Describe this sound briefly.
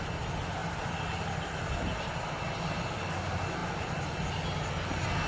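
Steady low rumble of jet aircraft engines at an airport.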